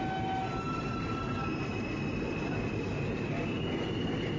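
Subway train running: a steady rumble of wheels on rails, with high squealing tones over it.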